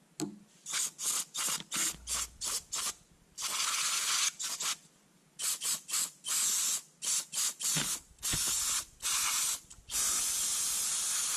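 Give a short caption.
Hissing spray, first as many short quick bursts.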